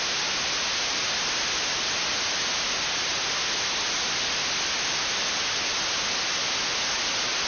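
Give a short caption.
Steady, loud FM receiver static (white-noise hiss) from an AirSpy Mini SDR tuned to the ISS 145.800 MHz downlink. The static is the open receiver with no carrier coming in: the space station's transmitter is keyed off between replies.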